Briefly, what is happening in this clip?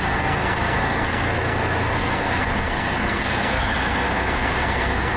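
Scania N113CRB single-decker bus with a Voith automatic gearbox, heard from inside the saloon while under way.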